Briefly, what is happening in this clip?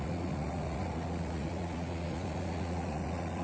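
Skid steer loader's engine running steadily.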